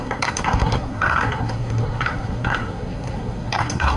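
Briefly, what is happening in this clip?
Computer keyboard keystrokes and clicks, faint and irregular, as spreadsheet rows are copied and pasted with Ctrl+C and Ctrl+V shortcuts, over a faint low hum.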